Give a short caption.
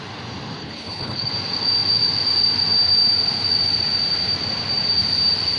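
Passenger train rolling into the station.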